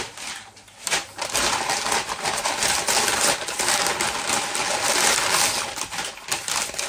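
Brown paper grocery bags rustling and crinkling as they are handled and opened, in a run of irregular crackles that fades near the end.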